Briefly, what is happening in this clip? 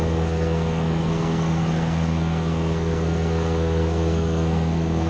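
Cessna 172S's four-cylinder Lycoming engine and propeller droning steadily in flight, an even hum.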